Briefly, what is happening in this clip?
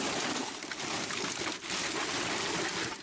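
Black plastic garbage bag rustling and crinkling as it is carried and shoved into a car's hatchback trunk, with footsteps crunching in snow.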